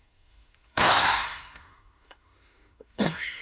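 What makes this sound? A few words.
shotgun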